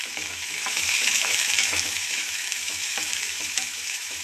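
Finely chopped onions and curry leaves frying in hot sesame oil in a kadai with a steady sizzle, stirred with a ladle that taps and scrapes the pan now and then.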